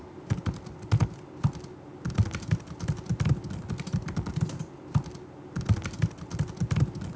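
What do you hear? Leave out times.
Typing on a laptop keyboard.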